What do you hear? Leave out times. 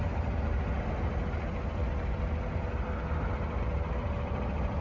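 Chevrolet Silverado pickup's engine idling steadily, a low rumble with a faint steady hum above it.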